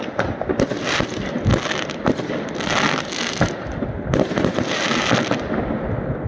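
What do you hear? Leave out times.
New Year's Eve fireworks going off around a neighbourhood.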